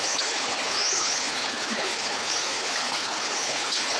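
Outdoor background ambience: a steady hiss with a few faint, short, high chirps, such as birds make.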